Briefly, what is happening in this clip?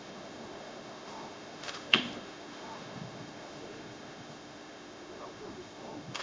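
Sharp single knocks of a stone hammer striking a nut on a rock anvil as a capuchin monkey cracks it open.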